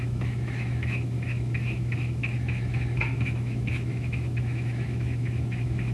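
Paintbrush stroking and dabbing red paint onto a canvas, soft irregular scratchy strokes over a steady low hum.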